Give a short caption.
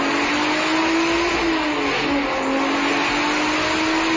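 An engine revving hard.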